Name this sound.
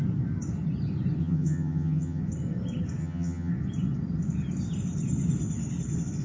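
thunder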